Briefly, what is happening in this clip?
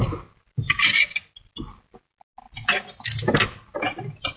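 Window tint film being cut along a straight edge on the glass: a handful of short scraping, rustling strokes with light clicks.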